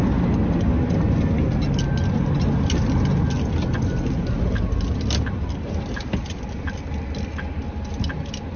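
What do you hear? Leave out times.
Heavy truck running, heard inside the cab: a steady low engine and road rumble with frequent light clicks and rattles from the cab's fittings.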